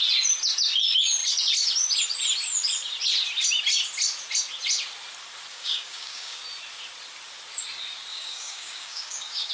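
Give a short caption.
Small songbirds chirping and twittering.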